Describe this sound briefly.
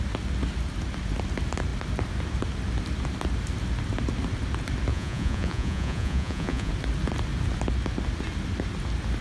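Steady rain with many close, irregular drop ticks over a constant low rumble.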